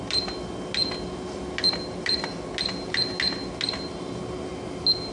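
Numeric keys on a Canon photocopier's control panel being pressed one at a time to type in an IP address, about nine presses at uneven intervals. Each press gives a sharp click and a short high beep.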